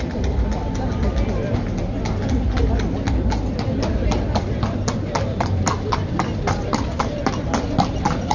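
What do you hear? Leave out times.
A carriage horse's hooves clip-clop on cobblestones as a horse-drawn carriage passes, in a quick, even beat.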